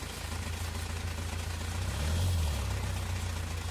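Hyundai Porter's four-cylinder turbo-diesel engine idling with a steady rumble and hiss, swelling briefly about halfway through. The mechanic points to this noise as a sign of the turbocharger, which he finds damaged.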